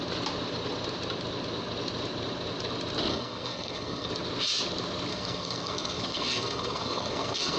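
Concrete mixer truck running steadily during a concrete pour, with a few short, sharp scraping noises, the loudest about four and a half seconds in.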